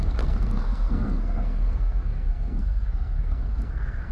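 Steady low rumble of a car's engine and road noise, heard from inside the cabin as it drives.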